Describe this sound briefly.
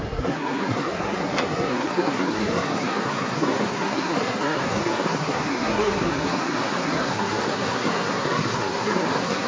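Small rocky stream rushing steadily over shallow riffles.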